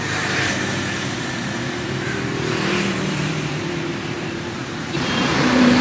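Road traffic: a motor vehicle's engine running past, its note shifting in pitch over a steady traffic hiss. About five seconds in, women's voices and laughter start over it.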